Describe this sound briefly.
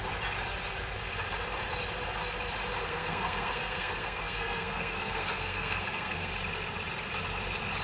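Diesel engine of an earthmoving machine running steadily.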